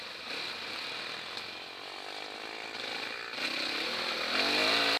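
Dirt bike engine running on a trail ride, steady at part throttle, then revving up and getting louder from about three and a half seconds in, before the sound cuts off suddenly.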